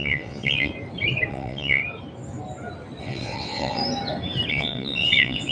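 Songbirds chirping: a run of short, quick, falling chirps that thin out midway and pick up again near the end.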